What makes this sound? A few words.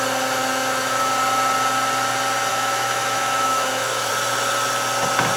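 router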